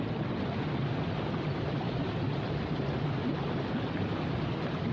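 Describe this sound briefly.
Virgin River flowing: a steady, even rush of moving water.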